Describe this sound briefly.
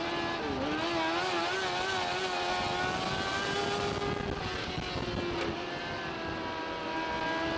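Mod Lite dirt-track race car's engine heard from inside the cockpit at racing speed.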